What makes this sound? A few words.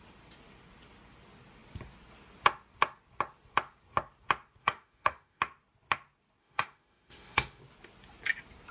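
food preparation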